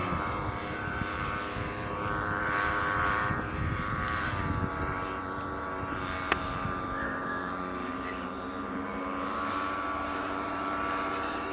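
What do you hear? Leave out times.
Radio-controlled Extra 260 aerobatic model plane flying overhead, driven by its ZDZ 180 two-stroke petrol engine and propeller. The engine's note shifts up and down in pitch several times as the throttle changes.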